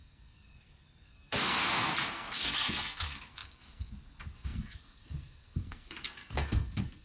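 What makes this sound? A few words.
gunshot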